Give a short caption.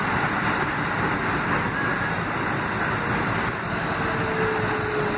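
R160 subway car running on the rails, heard from inside the car: a steady rumble of wheels and running gear.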